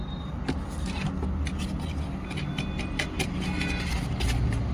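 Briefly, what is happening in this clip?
Cardboard toy-box packaging being handled, slid and turned over, with scattered clicks and knocks.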